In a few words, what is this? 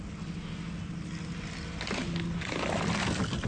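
trolling motor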